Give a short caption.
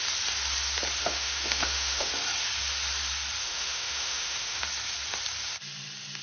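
Diced onion and tomato sizzling in hot oil in a non-stick pan, a spatula stirring through them with scattered light clicks and scrapes against the pan.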